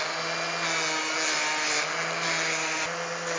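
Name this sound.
angle grinder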